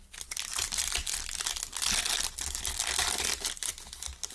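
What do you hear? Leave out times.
Foil wrapper of a Panini Select football card pack being torn open and crinkled.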